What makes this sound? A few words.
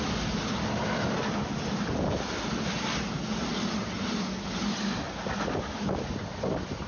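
freight train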